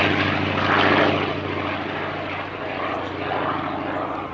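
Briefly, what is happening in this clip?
Hawker Fury ISS's Bristol Centaurus 18-cylinder sleeve-valve radial engine on a low flypast.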